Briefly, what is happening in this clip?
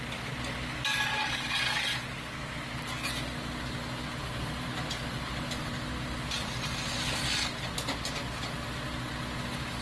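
Heavy work-vehicle engine running steadily at low revs, with a few short hisses and occasional knocks over it.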